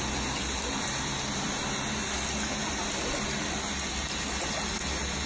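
Hands squeezing and working a large batch of wet, slack dough in a plastic basin: a soft, wet squishing over a steady low background hum.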